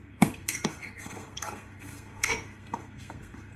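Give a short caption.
A metal fork clinking against a ceramic mug as Oreo biscuits are mashed into milk.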